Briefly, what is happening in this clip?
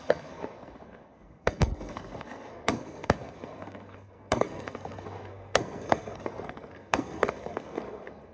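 A 25-shot consumer firework cake firing.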